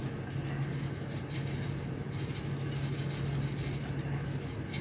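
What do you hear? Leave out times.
Sesame seeds being sprinkled over a plate of sauce-glazed fried chicken: light, scattered ticks and scratches of seeds landing, over a steady low hum.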